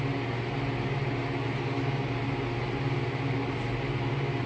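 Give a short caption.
Steady low mechanical hum with several held tones, like a motor or fan running.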